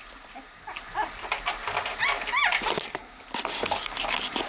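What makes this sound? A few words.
puppy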